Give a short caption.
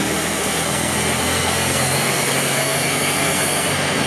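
The completely standard 6.0-litre L98 LS-family V8 of a Holden Commodore SS, running under load on a chassis dyno with its rear tyres spinning on the rollers.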